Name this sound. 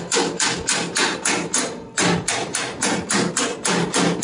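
hammer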